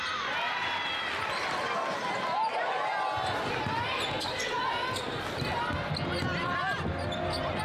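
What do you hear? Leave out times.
Live basketball game sound in a gym: the ball bouncing on the court, sneakers squeaking in short chirps, and players' and spectators' voices throughout.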